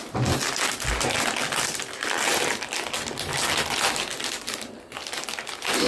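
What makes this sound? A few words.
wrapper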